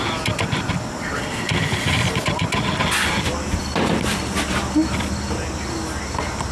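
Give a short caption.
Irregular light taps, clicks and scrapes of a paintbrush against a metal paint can and a plastic roller tray as yellow paint is poured and the brush loaded.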